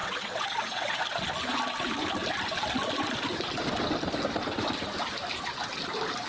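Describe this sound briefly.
Water running and splashing steadily, a continuous rushing spatter.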